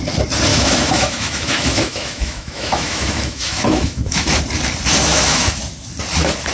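Handling noises as a black plastic bag is rummaged through: scattered rustling, with a sharp knock about three and a half seconds in and a short burst of rustling a little later.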